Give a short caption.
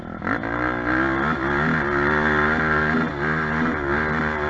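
Honda Tornado 350cc single-cylinder four-stroke trail bike engine running under way on rough dirt track, revs rising and falling with throttle and gear changes.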